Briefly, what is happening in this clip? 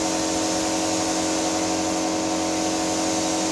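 Paint spray gun hissing steadily as it sprays paint onto a car's side door, over a constant machine hum.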